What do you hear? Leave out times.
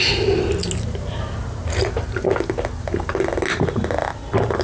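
Close-miked gulps and swallows as a dark drink is drunk from a glass mug, a run of short wet clicks and gulps.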